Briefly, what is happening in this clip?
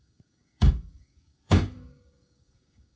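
A boat's cockpit locker hatch cover being shut over the gas-bottle compartment.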